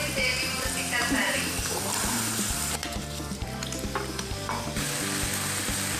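Meat, sausage and onion sizzling on a hot grill pan over a portable gas stove. A couple of sharp clicks, like metal tongs, sound about midway.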